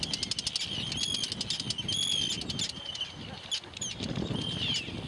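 Terns giving harsh, grating calls about once a second as they swoop low at people, the alarm calls of birds mobbing intruders.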